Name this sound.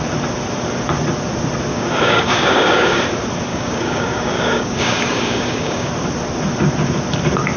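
pen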